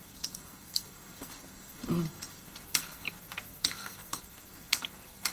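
Close-up mukbang chewing of chewy rice cakes: irregular sharp, wet mouth clicks and smacks, with a brief hummed "mm" about two seconds in.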